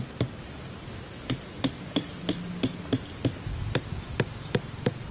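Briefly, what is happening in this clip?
Machete tapping bamboo stakes down into sandy ground.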